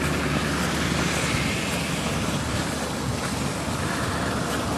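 Steady rush of road traffic, with wind buffeting the microphone in a fluttering low rumble.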